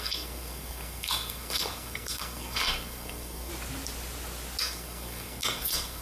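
Small cracks and snaps of boiled blue crab shell being picked apart by hand, mixed with mouth and chewing noises: about ten short, sharp clicks with quiet gaps between them.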